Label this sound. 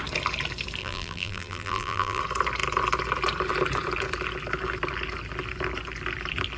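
water pouring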